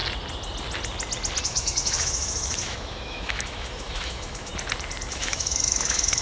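A songbird sings twice, each time a quickening series of high notes that runs into a fast trill. Beneath it are regular footsteps on a dirt road and a steady low rumble of wind or handling noise.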